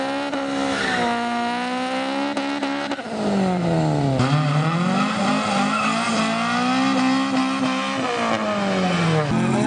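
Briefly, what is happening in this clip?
Drag-racing car engines revving hard, their pitch dropping and climbing again and again, with spinning tyres squealing in burnouts.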